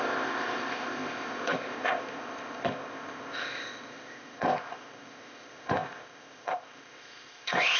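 Six sharp, irregular knocks of hammer blows on a wooden boat hull. Near the end, an electric hand planer starts up abruptly and runs loudly.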